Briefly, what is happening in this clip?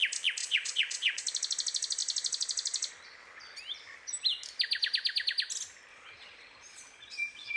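Common nightingale singing: a run of varied phrases with short pauses between them, made of fast repeated notes, trills, a harsh buzzy note and pure level whistles.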